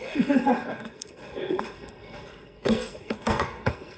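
Kitchen handling noise: faint talk in the first second, then a handful of sharp taps and knocks, about four strokes close together near the three-second mark, as containers are handled at the stove.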